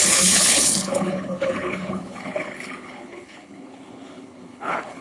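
A kitchen tap runs hot water into a stainless steel sink and is shut off about half a second in. After that come faint handling sounds and a short knock near the end.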